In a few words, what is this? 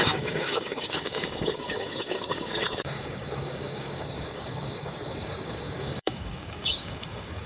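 cricket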